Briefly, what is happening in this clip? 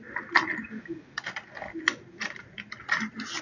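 Battery-powered Hit Toys Duncan toy engine running along plastic track.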